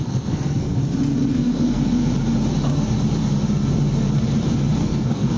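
Liquid-fuel rocket engine firing on a test stand: a steady, unbroken roar, heaviest in the low range.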